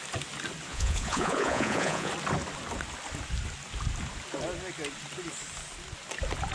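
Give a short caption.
Canoe paddling on a calm river in light rain: paddle strokes dipping through the water with light splashing and a few low thumps, over a steady hiss of rain on the water and faint voices of nearby paddlers.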